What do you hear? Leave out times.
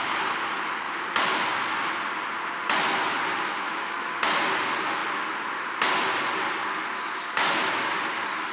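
A 16-ton closed-die hydraulic forging hammer striking hot steel in its dies.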